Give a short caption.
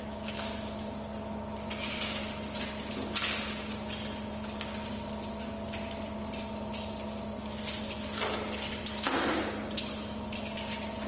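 Gentoo penguins pecking and nudging a hard plastic toy on a snowy floor.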